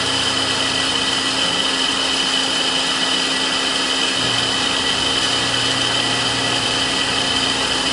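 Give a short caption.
Bench drill presses running with a steady whine while a twist drill is fed into a metal air motor housing.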